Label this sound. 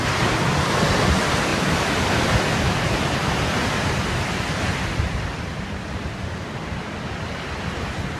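ocean waves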